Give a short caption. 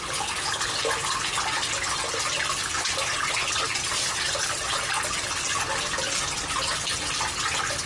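Water running steadily, a constant splashing hiss.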